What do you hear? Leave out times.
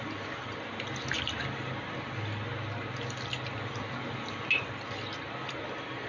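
Fingers swishing and rubbing foxtail millet grains in a bowl of water as they are washed.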